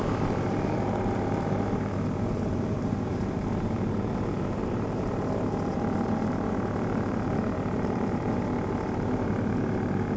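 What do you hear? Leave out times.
Sport motorcycle's engine running at a steady cruise, an even drone, with wind rushing over the microphone.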